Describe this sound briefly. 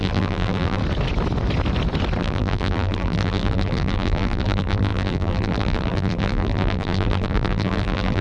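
Wind buffeting the microphone during a ride in a moving vehicle: a loud, steady rushing noise.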